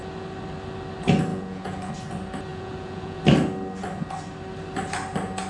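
Table tennis ball clicking off paddles and the table in a rally, with two louder thumps about a second and a half and three seconds in and a quick run of clicks near the end, over a steady electrical hum.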